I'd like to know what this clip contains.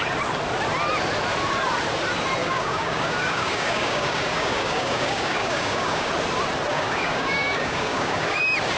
Summer beach sounds 1
Field recording of crowded beach in Bournemouth. Summer 2021 Children playing in waves. Jet skis in distance. From the West Cliff, Bournemouth. Recorded with hand-held Rode Videomicro and Zoom H4n Pro.
ambiance, Beach, children, cliff-top, field-recording, voices